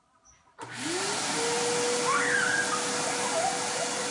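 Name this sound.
shop vacuum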